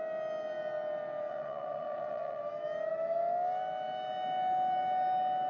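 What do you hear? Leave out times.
Civil defense siren wailing as an earthquake alert.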